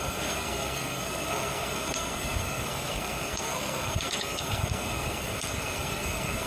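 Scattered light metallic clicks and clinks of climbing gear, carabiners and quickdraws knocking together, a few single ticks and a quick jingling flurry about four and a half seconds in, over a steady faint hiss.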